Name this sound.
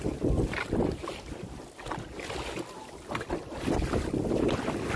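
wind and water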